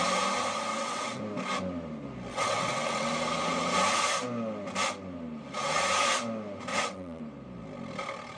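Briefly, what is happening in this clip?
Toyota Kijang engine revved repeatedly through a stock exhaust fitted only with a bolt-on stainless dual-tip HKS-style exhaust tip: eight or nine blips of the throttle, each rising and falling back.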